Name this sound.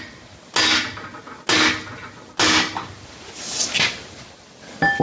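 hammer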